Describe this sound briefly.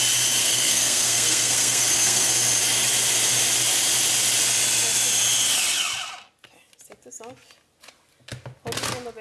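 Electric food processor running steadily with a faint high whine as it blends thick, gelled homemade dishwasher detergent smooth.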